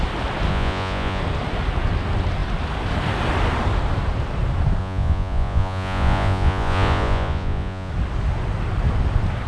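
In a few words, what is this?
ocean waves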